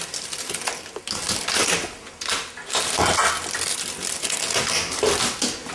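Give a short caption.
Slatted window blinds rattling and clattering as a cat paws and scrambles at them, in a string of irregular clicks and scrapes.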